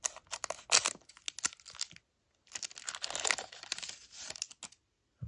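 Scissors snipping open a foil trading-card pack, with sharp crackles over the first two seconds. Then the foil wrapper crinkles for about two seconds as the cards are slid out.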